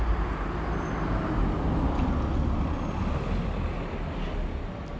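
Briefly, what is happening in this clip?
Road traffic.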